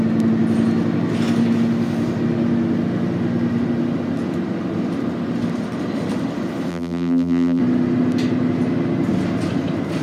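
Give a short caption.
Ride noise inside a Nova Bus LFS hybrid city bus under way.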